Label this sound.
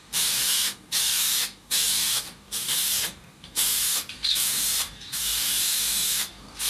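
spray paint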